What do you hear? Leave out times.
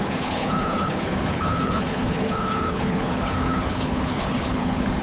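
John Deere S680 combine running steadily while harvesting corn, a continuous engine and machinery drone.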